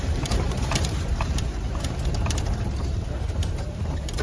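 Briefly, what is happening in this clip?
Maruti Gypsy's engine running as it drives, heard from inside the cabin.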